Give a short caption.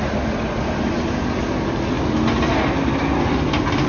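Heavy truck diesel engine running steadily at low revs, with a few short sharp clanks.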